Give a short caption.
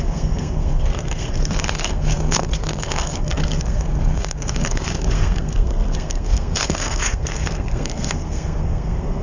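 Noise aboard a tanker in rough seas.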